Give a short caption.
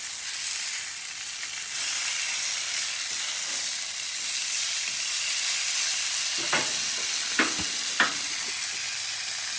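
Marinated chicken pieces sizzling on a hot steel flat-top griddle: a steady frying hiss.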